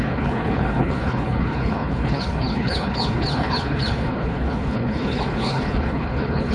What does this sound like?
Soundscapes > Urban
Sevilla bells birds cars 19 may 2024
Sounds of church bells pealing, birds tweeting and distant traffic in Seville, Spain in 2024. Recording device: Samsung smartphone.
Spain, birds, Sevilla, church-bells